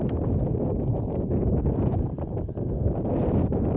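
Wind buffeting the microphone, a steady low rumble, with a few faint clicks.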